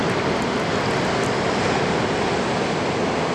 Point Reyes, Drakes beach, Bay Area, California
creek rushing through a beach and running straight into waves of Pacific